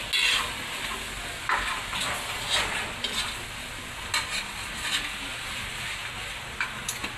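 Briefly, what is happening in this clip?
Marinated pork chops sizzling as they fry in a metal wok, with metal spatula tongs scraping and clinking against the pan at irregular moments as the pieces are turned.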